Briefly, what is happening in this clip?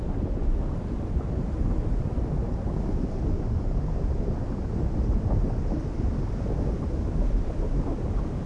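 Low, continuous rumble of ocean surf where the sea meets lava, swelling and easing slightly.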